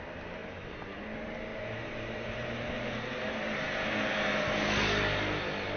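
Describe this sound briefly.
A vehicle passing by.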